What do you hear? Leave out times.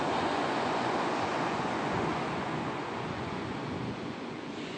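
Atlantic Ocean surf on a sandy beach: waves breaking and washing up the shore in a continuous rush of water. It swells and eases.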